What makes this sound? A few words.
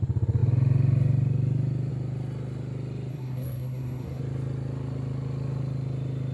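motorcycle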